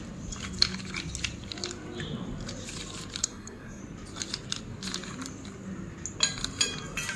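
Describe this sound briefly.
Slate pencils clicking and clattering against one another and the steel bowl as a bundle of them is handled in wet slate paste.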